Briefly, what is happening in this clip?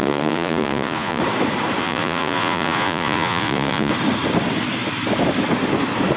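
Steady rushing noise of a motorcycle ride through slow car traffic: the bike's engine, tyres on the road and surrounding vehicles blend into one continuous drone.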